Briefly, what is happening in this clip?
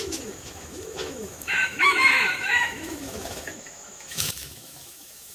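Chickens calling: a run of low, repeated clucks.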